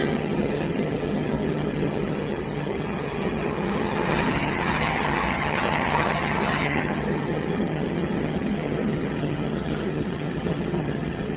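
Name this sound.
train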